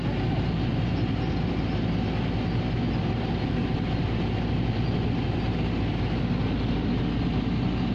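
Wooden river ferry's engine running steadily under way, a constant low drone, with water rushing along the hull.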